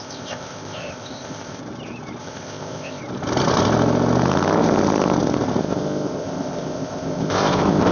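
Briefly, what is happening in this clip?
Pickup truck's 6.0 Vortec V8 driving past the camera several times.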